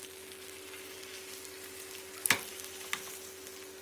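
Marinated pork neck sizzling faintly as it fries in a nonstick Teflon pan over low heat, under a faint steady hum. Two light knocks come about half a second apart past the middle, the first louder.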